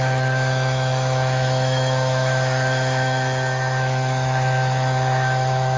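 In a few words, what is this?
leaf blower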